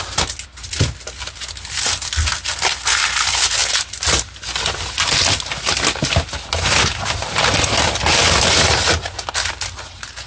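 Plastic packaging crinkling and rustling as items are pulled by hand out of a poly mailer bag and a clear plastic sleeve, with a couple of sharper snaps.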